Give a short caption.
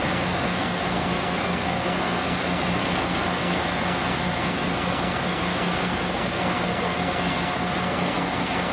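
Royal Master Generation X guidewire centerless grinder running: a steady machine noise with a constant low hum.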